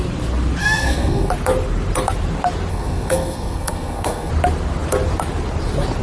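Table tennis ball being hit back and forth, clicking on paddles and the outdoor table in sharp hollow pocks, about two hits a second.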